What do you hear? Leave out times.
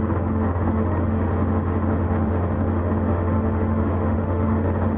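Calidus gyroplane's engine throttled back to idle during a power-off gliding descent, heard from inside the enclosed cockpit: a steady low drone with some airflow noise.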